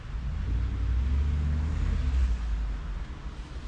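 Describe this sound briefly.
A vehicle passing on a wet, slushy street.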